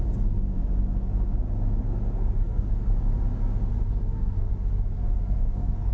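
Car engine and heavy road rumble heard from inside the cabin as the car pulls through a junction in first gear, with a faint engine note rising in pitch in the second half.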